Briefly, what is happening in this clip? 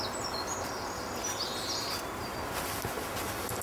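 Small birds chirping in short, quick series of high notes, a few times over, above a steady outdoor background noise.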